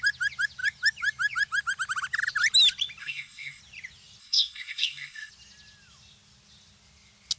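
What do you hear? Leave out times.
White-rumped shama singing.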